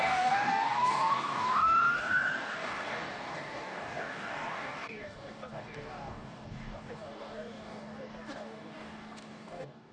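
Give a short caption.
Sirens of several emergency vehicles overlapping, slow rising-and-falling wails together with a fast yelp.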